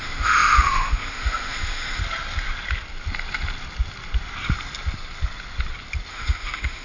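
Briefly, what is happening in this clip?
Ride noise from a Turner downhill mountain bike picked up by an on-bike action camera.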